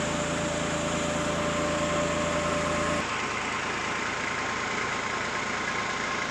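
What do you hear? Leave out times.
Massey Ferguson 240 tractor's three-cylinder diesel engine running steadily under load, turning a drive shaft and belt pulley that power a flour mill. The tone shifts abruptly a couple of times.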